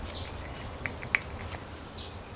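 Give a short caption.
Birds chirping with many short, repeated calls over a low, uneven rumble, with soft brushing and a few light clicks as grease is worked onto a threaded steel shaft and a gear is fitted.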